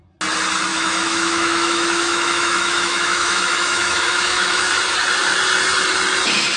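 Electric power tool switched on about half a second in and running steadily for about seven seconds, its motor whine rising slightly in pitch over a loud hiss, then switching off near the end.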